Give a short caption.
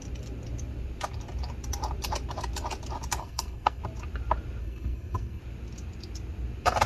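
Small, irregular clicks and ticks of a precision pentalobe screwdriver turning and seating tiny screws in a MacBook Pro's aluminium bottom cover, over a faint low hum.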